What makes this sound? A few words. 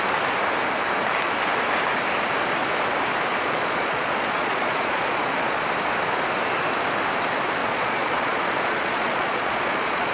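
insects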